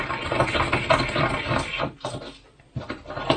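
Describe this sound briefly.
Pestle grinding whole spices (peppercorns, allspice, bay leaf) in a small ceramic mortar.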